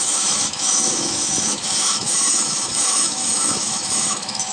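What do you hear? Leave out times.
Hand-held turning tool cutting a large wood blank spinning on a lathe.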